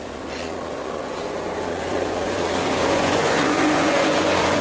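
A motor vehicle passes close by, its engine and tyre noise swelling to a peak about four seconds in, then fading.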